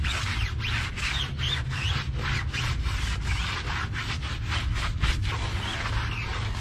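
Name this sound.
tyre scrubbing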